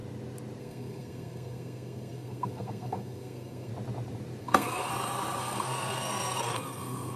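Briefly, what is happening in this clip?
Steady electric hum from a milling machine.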